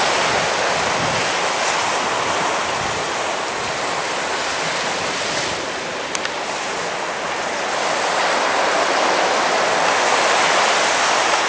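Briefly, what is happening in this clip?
Lockheed C-130 Hercules four-engine turboprop flying low on approach to land.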